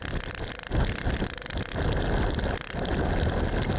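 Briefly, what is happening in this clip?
A camera strapped to a road bike's seatpost rattling hard and continuously as the bike descends at speed, over a steady rush of wind and road noise.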